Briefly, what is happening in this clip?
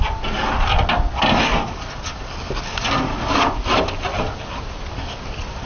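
Rusted steel truck parts being handled on wooden pallets.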